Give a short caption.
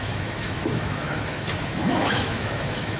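Steady background hiss and room noise from a played-back press-conference recording, with a few faint indistinct sounds in it.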